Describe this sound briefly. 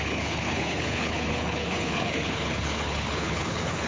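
Caterpillar 966H wheel loader's C11 six-cylinder diesel engine running steadily with a loud, low drone. Fainter tones drift slightly up and down in pitch over it.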